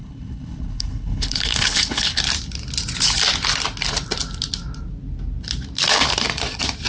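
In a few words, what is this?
card pack wrapper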